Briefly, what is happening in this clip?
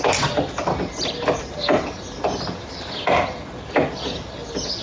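Scattered knocks and clatters of wooden shed boards being worked.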